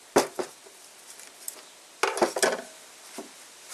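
Metal clinks and light clatter as a piston ring is worked off an engine piston and handled: two sharp clinks about half a second in, then a quick cluster of clinks a little past two seconds.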